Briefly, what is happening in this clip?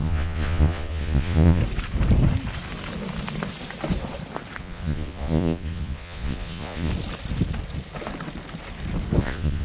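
Wind rushing over a helmet-mounted camera's microphone while riding a mountain bike downhill, with the tyres rolling over dirt and leaf litter and the bike knocking and rattling over bumps.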